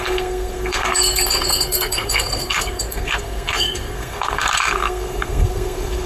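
Dry dog kibble poured from a small plastic tub into a ceramic bowl: the pieces clatter and rattle in several bursts over a few seconds, the busiest near the end.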